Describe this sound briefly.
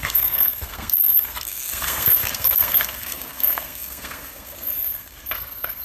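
Carbon Specialized Demo 8 downhill mountain bike passing close on a rooty dirt trail.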